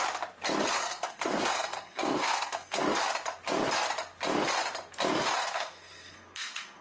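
Two-stroke chainsaw's recoil starter pulled about eight times in a steady rhythm, each pull a short rasping whirr, without the engine catching. The owner puts the failure to start down to bad, stale fuel.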